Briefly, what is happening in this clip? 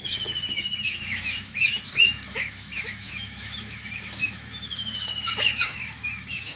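A flock of young ducks peeping: a dense, continuous chatter of short high peeps.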